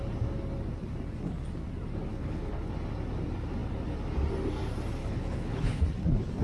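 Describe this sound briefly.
Passenger ferry under way: a steady rumble of engines and rushing wake water.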